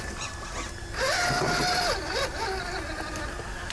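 Electric motor and drivetrain of an Axial SCX-6 Honcho RC rock crawler whining under throttle. About a second in it rises to a steady pitch, holds for about a second, then falls away, with a single knock of the truck on rock midway and a weaker wavering whine after.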